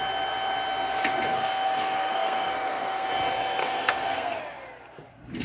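A Bedini-style pulse motor running with a steady whine and whir, then a click about four seconds in, after which the whine falls in pitch and dies away as the machine is shut down and spins down. A few faint knocks follow.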